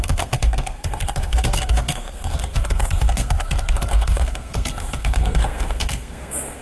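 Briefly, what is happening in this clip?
Two spells of dense, rapid clicking and rattling with a quieter gap between them.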